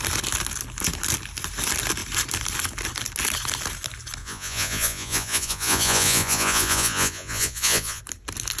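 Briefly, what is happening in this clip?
Clear cellophane bag crinkling and crackling irregularly as hands work a pair of earrings into it and handle the plastic.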